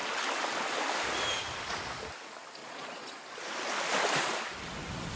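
Ocean surf washing in, a steady rush of water that swells up twice and ebbs away.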